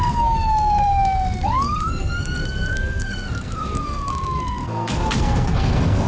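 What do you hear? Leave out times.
Police car siren wailing.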